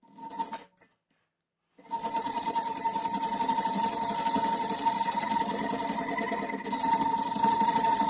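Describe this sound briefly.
Hacksaw cutting through a piece of scrap brass clamped in a bench vise, with a faint metallic ring under the sawing.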